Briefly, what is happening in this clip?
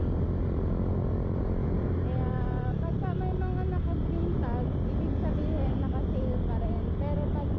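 Motor scooter running steadily at cruising speed, its engine hum mixed with heavy wind and road noise on the rider's microphone.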